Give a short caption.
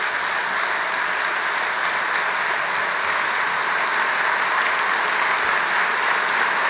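Large crowd applauding steadily.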